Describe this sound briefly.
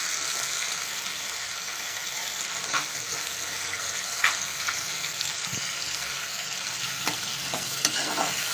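Tomato pieces, green chillies and cumin seeds sizzling steadily in hot oil in a kadai.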